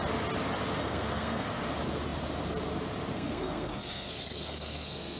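A Great Western Railway HST with Class 43 diesel power cars pulling away along curved track, a steady rumble of engine and wheels. About three-quarters of the way through, a high-pitched wheel squeal of several shrill tones sets in and becomes the loudest sound.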